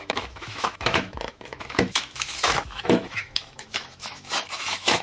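Plastic blister packaging and its cardboard backing being pulled open and handled, a run of irregular crackles and crinkles with small taps.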